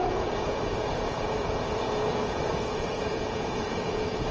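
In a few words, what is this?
train horn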